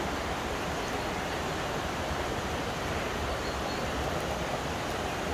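Steady rushing of a shallow river flowing over stones, with low wind rumble on the microphone and a brief click near the end.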